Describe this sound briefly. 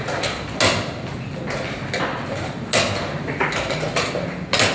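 Chess pieces being set down and chess clock buttons being pressed in a blitz chess hall.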